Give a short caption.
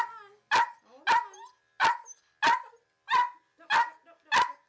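Miniature poodle barking excitedly at its owner's arrival.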